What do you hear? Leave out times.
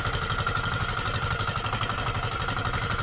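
Small engine of a motorized outrigger boat (bangka) running steadily as the boat cruises, an unchanging drone.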